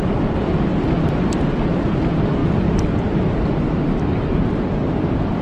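Steady wind and rain: a constant low rush of wind with an even hiss of rain over it and a few faint ticks.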